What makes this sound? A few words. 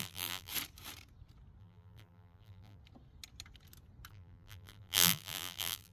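cordless drill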